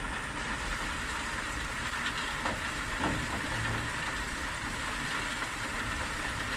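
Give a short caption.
Bucket-wheel sand washing machine and its belt conveyors running, a steady mechanical noise that does not change.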